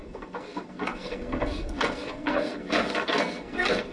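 Deutz F1M414 single-cylinder diesel tractor engine being hand-cranked with the decompression open: an uneven run of mechanical clicks and clatters, about two or three a second, with the engine not yet firing.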